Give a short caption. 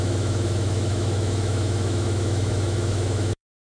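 Cockpit sound of a Cozy MKIV canard pusher airplane in cruise flight: the engine and propeller drone steadily under a hiss of air.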